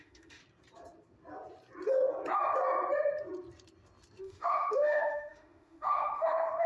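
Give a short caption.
Dogs barking in a shelter's kennels.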